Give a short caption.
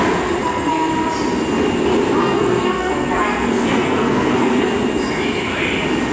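Hankyu 9000-series electric train pulling out of an underground station platform and running off into the tunnel, a continuous echoing rumble of wheels on rail with knocks over the joints.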